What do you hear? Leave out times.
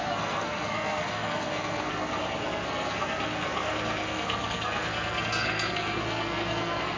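Vintage fire trucks' engines running steadily as they drive slowly past.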